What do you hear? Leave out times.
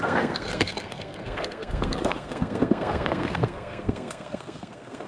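Footsteps crunching through dry leaves and brush, with twigs cracking and snapping in quick, irregular succession.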